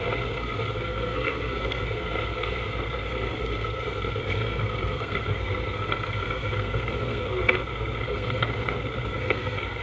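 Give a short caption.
Powerboat engine running steadily from aboard the boat, a constant drone with a whine above it.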